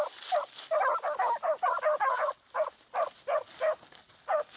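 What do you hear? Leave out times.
Two young beagle hounds giving tongue on a rabbit's trail.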